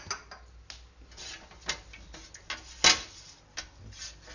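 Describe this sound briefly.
A hand rubbing and smearing olive oil over a roasting tray: a string of short, irregular scrapes and knocks.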